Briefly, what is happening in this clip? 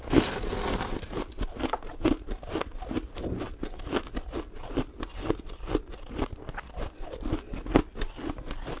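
Close-miked crunching and chewing of a mouthful of shaved ice, a dense run of crisp crackles with a steady chewing rhythm.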